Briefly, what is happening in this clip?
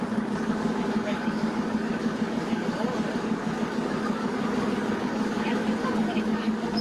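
Small diesel shunting locomotive's engine running with a steady note as it hauls a rake of passenger coaches slowly past, the coaches rolling along the track.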